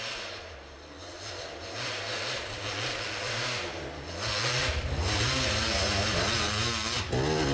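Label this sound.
motorcycle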